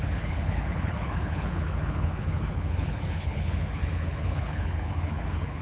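Vehicle engine idling: a steady low rumble that does not change.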